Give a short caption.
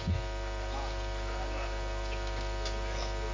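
Steady electrical mains hum from a PA system.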